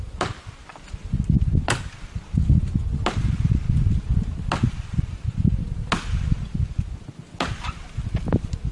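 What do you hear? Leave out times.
Chris Caine survival tool, a heavy chopping blade made by Battle Horse Knives, chopping into the trunk of a small standing tree.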